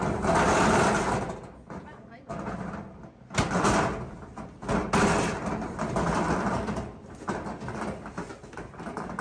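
Corrugated-metal roll-up storage unit door being unlatched and pushed up, rattling, with sharp metallic clanks near the middle.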